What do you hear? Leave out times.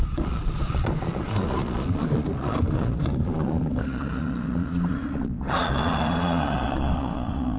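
Wind rushing over the microphone and water noise on a small open boat.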